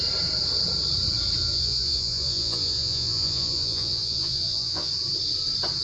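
Steady, high-pitched insect chorus, with a few faint clicks near the end.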